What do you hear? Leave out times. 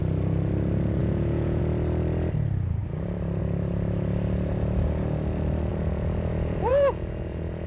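Suzuki Thunder 125's single-cylinder four-stroke engine pulling hard through the gears.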